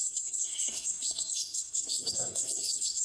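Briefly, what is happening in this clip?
European goldfinch chicks giving rapid, continuous high-pitched chirping calls, their begging calls while being hand-fed.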